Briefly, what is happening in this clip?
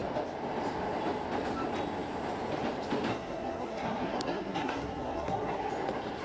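Kintetsu electric train running at speed, heard from inside the passenger car: a steady rolling rumble with the clickety-clack of wheels over rail joints.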